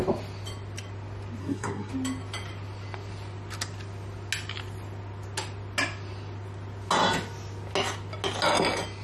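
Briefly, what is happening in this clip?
Metal spoons clinking and scraping as thick chocolate muffin batter is scooped from a bowl and spooned into paper cases in a metal muffin tin. The clinks are scattered.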